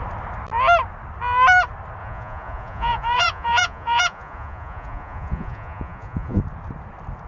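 Loud, close Canada goose honks: two single honks, then a quick run of four. A steady wind rumble on the microphone runs underneath, with a few low thumps near the end.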